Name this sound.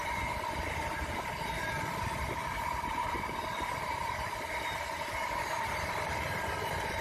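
freight train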